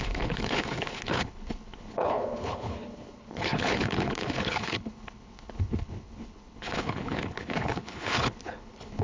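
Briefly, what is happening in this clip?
Fuel being loaded by hand into an old steel wood stove through its open firebox door.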